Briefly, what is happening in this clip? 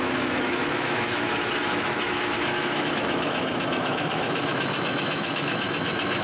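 CNC live-tool lathe hobbing a spline: the spinning hob cutting teeth into a metal shaft, a steady machine whine and hum.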